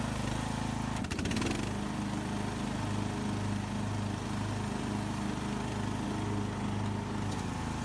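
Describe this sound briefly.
Craftsman riding lawnmower engine, just started, running steadily at a loud, even level.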